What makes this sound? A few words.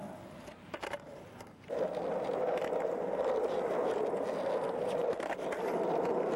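skateboard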